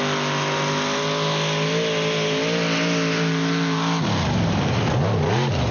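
Mega mud truck engine revving up and held at high rpm as the truck powers through the mud pit, then dropping off about four seconds in and blipping up and down.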